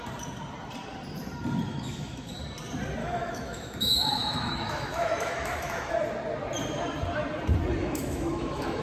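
Basketball bouncing on a hardwood gym floor during play, with voices echoing in a large gym hall and a brief high squeak a little under halfway through.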